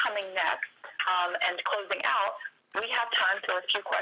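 Speech: a person talking over a telephone-quality conference line, the voice thin, with no highs, and broken by short pauses.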